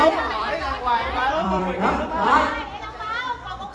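Several people talking over one another: voices chatting.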